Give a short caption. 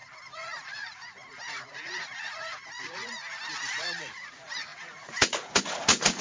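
A huge flock of snow geese calling overhead, a constant chatter of many overlapping honks and yelps.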